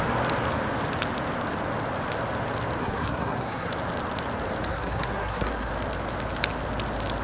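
Burning dry brush and grass crackling, with scattered sharp pops over a steady rumbling noise that gets deeper about four and a half seconds in.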